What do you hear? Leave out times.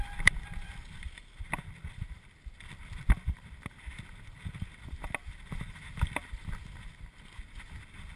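Cube LTD Pro mountain bike ridden fast down a dirt forest singletrack: a steady rumble of tyres on dirt, with frequent sharp clatters and knocks from the bike over roots and bumps, and wind on the microphone.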